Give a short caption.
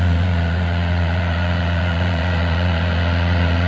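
Engine of a self-propelled crop sprayer running steadily, a constant low drone.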